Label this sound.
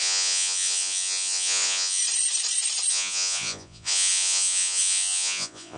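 angle grinder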